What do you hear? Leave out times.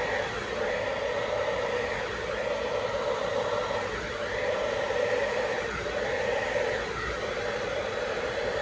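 Conair Infinity Pro hair dryer running steadily on its low setting, blowing air across wet poured acrylic paint: a constant rush of air with a steady hum in it.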